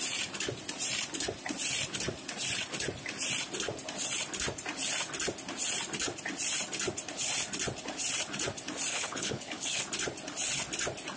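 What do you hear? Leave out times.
Heidelberg GTO 52 single-colour offset press running at printing speed.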